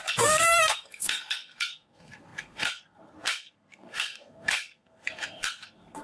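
Yellow plastic toy revolver giving a series of sharp snaps as it is clicked, about eight at uneven intervals of half a second to a second.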